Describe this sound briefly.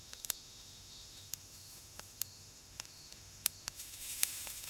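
A kindling fire of dry twigs crackling and popping as it catches.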